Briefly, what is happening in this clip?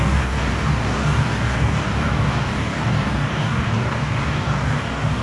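Model railway trains running past on the layout's track: a steady rumble of the locomotive motors and wheels on the rails.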